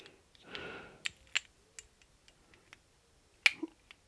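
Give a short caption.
A few sharp, scattered clicks and taps of small metal carburettor parts being handled on a workbench as the emulsion tube is worked out of the carb.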